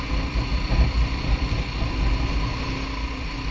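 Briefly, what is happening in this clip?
BMW G 310 GS single-cylinder engine running steadily while riding, with heavy wind buffeting on the bike-mounted microphone.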